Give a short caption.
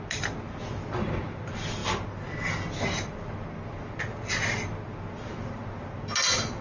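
Steel spoon scraping and tapping against a metal mesh strainer over a steel container while homemade ghee is strained off its browned milk solids: scattered clicks and clinks.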